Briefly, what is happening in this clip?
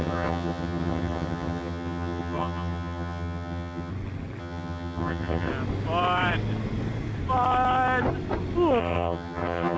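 A 2005 Suzuki GSX-R1000's inline-four with a full Yoshimura exhaust system, running under way on the road. Its pitch climbs and drops back several times as the throttle is worked.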